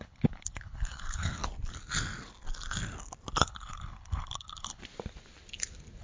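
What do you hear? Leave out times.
Close-miked biting and chewing of a crisp Loacker cream-filled wafer.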